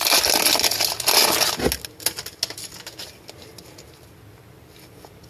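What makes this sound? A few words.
card pack wrapper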